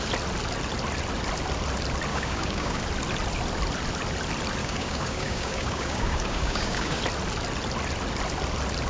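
Shallow creek running over rocks and gravel: a steady rush and trickle of water that fades out near the end.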